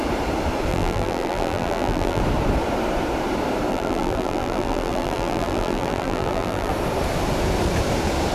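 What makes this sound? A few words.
freight train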